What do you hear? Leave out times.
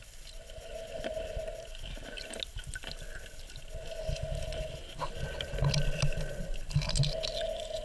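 Underwater sound picked up by a submerged camera.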